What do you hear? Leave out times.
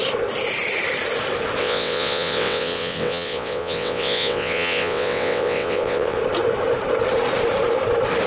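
Wood lathe running while a hand-held turning tool cuts a large spinning wood blank: a continuous scraping hiss of shavings coming off the cut over a steady hum, broken by frequent irregular sharp ticks.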